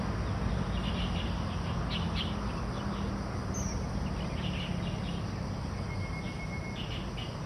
Taomi River, 南投縣埔里鎮桃米里 - Birds singing
Birds singing
Zoom H2n MS+XY
Puli Township, 桃米巷29-6號, 7 October 2015, 06:30